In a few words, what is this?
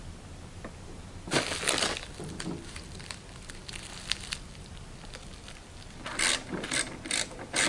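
ratchet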